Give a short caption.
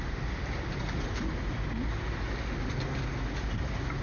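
Steady low rumble of harbour background noise, with no speech.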